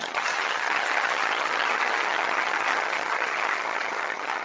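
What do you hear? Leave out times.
Large audience applauding in a hall.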